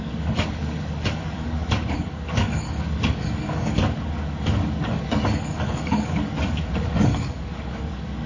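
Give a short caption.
Large hydraulic breaker (rock hammer) on a heavy excavator hammering its chisel into rubble: sharp, irregular metallic blows over the excavator's steady diesel engine.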